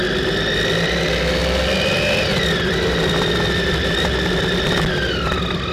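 Motorcycle engine accelerating under way, its pitch rising and then dropping sharply about two and a half seconds in at a gear change, running steady, then easing off near the end, over a low road rumble.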